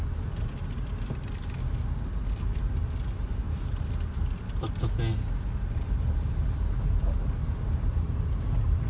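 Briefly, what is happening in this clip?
Car cabin noise while driving slowly on a dirt and gravel road: a steady low rumble of engine and tyres.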